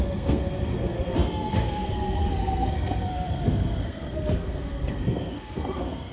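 JR Shikoku 7000 series two-car electric train rolling into a station as it arrives. Wheels rumble on the rails under a whine whose pitch falls steadily as the train slows.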